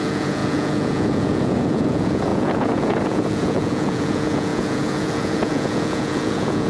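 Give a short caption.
Small boat's outboard motor running steadily at speed, with wind buffeting the microphone.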